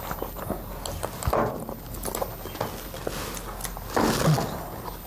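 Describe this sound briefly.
Hands handling a small cardboard mobile-phone box and peeling its clear tape seal: a handful of sharp taps and clicks spread apart, with soft rustling between them.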